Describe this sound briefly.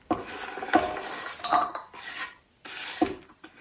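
Irregular clatter and scraping of kitchen utensils and cookware.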